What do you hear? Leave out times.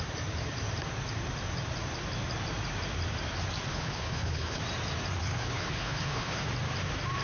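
Outdoor ambience: an insect chirping in high, evenly spaced pulses over a low steady rumble.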